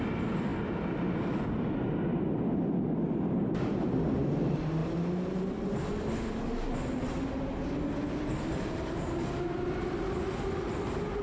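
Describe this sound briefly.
Soviet-built 81-717-type metro train pulling out of the station. Its traction motors whine and climb steadily in pitch as it accelerates, over the rumble and clatter of its wheels on the rails.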